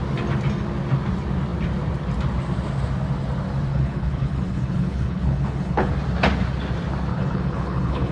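Steady low mechanical drone with a few scattered clicks, two sharper ones close together a little past the middle.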